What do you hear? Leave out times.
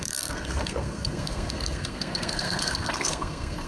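A hooked barbel thrashing and splashing at the water's surface as it is played in to the bank.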